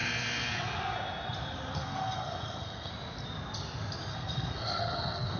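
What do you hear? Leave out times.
A basketball being dribbled and bouncing on a hardwood gym floor, with voices calling out, all echoing in a large hall.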